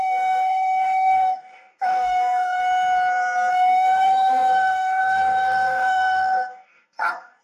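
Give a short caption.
A husky-type dog howling.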